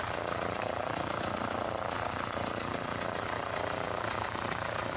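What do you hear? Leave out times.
Single-engine floatplane's propeller engine running steadily as the plane moves across the water on its floats, growing louder as it comes closer.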